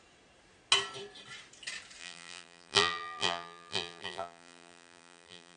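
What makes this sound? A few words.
dishes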